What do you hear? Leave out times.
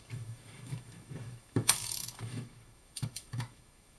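A 15/16-inch wrench turning the locking nut on a wheel's axle bolt: scattered metal clicks and knocks.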